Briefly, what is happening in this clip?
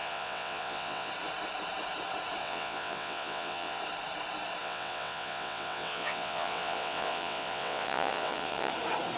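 Handheld LPG torch hissing steadily while brazing copper U-bends on a window air conditioner's cooling coil to seal a refrigerant leak.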